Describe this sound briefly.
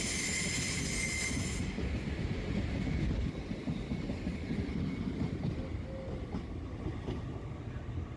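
Train moving through a station.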